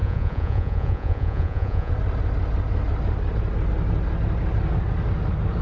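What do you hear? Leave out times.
1982 Mack R-Series truck's diesel engine running, heard from inside the cab as a heavy, steady low rumble.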